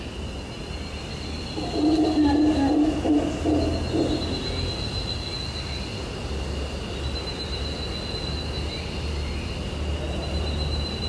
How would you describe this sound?
Soundscapes > Nature
Howler monkey howling in the evening jungle
A howler monkey is calling in the evening jungle near Monteverde in Costa Rica. Some birds are singing, cicadas are chirping, and the wind is rustling through the trees. Recorded with an iPhone 12 Pro.